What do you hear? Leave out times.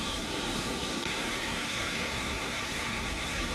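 A steam locomotive standing with steam hissing steadily, with no exhaust beats.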